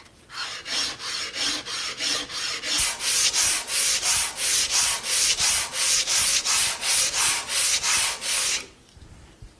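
The sole of a Harbor Freight No 33 bench plane being lapped flat on 60-grit aluminum oxide sandpaper: quick, even back-and-forth scraping strokes, about three a second, starting under half a second in and stopping about eight and a half seconds in.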